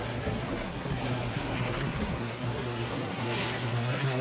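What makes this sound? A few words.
outboard motor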